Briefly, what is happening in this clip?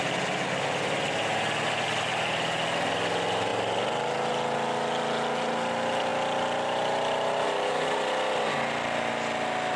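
1990 Chevy Silverado pickup engine running on a chassis dynamometer, its pitch climbing under load and falling back several times.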